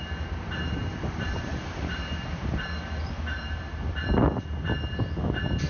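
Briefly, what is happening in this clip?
NJ Transit commuter train at a station platform.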